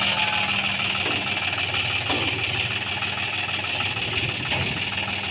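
John Deere tractor's diesel engine running steadily at idle while it holds a loader bucket up, with two sharp clicks partway through.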